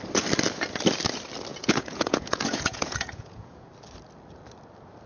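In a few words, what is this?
shale rocks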